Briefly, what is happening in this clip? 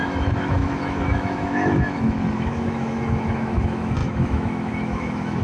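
Motorcycle engine running steadily at cruising speed, with wind buffeting the microphone.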